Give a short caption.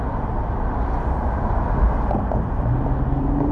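Car driving on city streets: a steady low rumble of road, tyre and engine noise from traffic.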